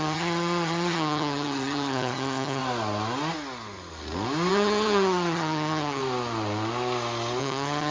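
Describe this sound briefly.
Gas chainsaw running at high revs and cutting into a tree trunk, its pitch sagging several times as the chain bites into the wood.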